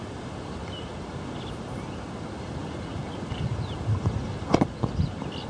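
Open-air ambience with faint short bird chirps, a few soft low thumps and one sharp click about four and a half seconds in.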